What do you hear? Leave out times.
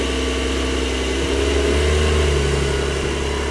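Porsche 911 Turbo S (992) 3.8-litre turbocharged flat-six idling steadily.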